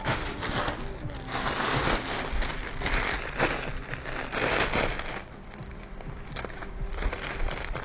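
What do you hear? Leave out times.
Clear plastic garment bags crinkling as they are handled, in irregular rustles with a few sharper crackles.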